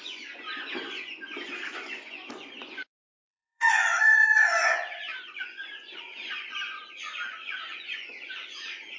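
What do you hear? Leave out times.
A flock of chickens clucking and chattering without a break.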